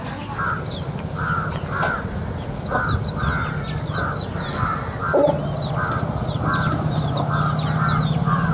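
Birds calling: a short harsh call repeated about twice a second, with faint high chirps throughout, over a low steady hum. One louder sound comes just past halfway.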